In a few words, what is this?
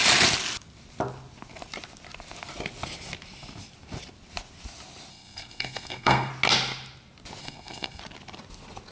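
tissue paper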